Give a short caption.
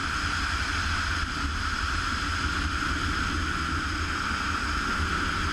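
Steady, loud rush of air over a GoPro camera's microphone during wingsuit flight, an unbroken wind roar with no change in pitch or strength.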